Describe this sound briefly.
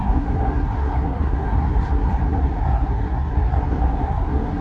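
X40 electric multiple unit running steadily, heard from inside the driver's cab.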